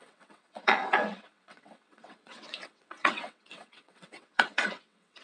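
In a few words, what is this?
spatula stirring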